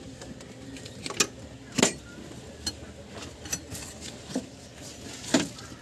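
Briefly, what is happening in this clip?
Hand tools and metal parts being handled at an engine bay: about six separate sharp metallic clicks and clinks.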